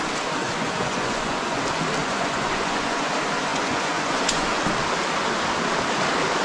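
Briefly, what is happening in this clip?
Shallow, rocky mountain creek running over stones in riffles.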